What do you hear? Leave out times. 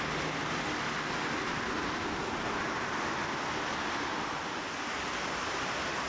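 Boeing 777-300 airliner's Rolls-Royce Trent 800 jet engines at taxi power: a steady rushing hiss with a faint low whine, as the jet taxis and turns onto the runway.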